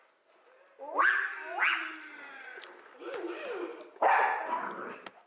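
Dog barking: four or five sharp barks, each rising in pitch, starting about half a second in.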